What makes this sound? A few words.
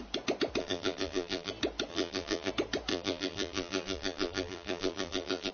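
motorcycle engine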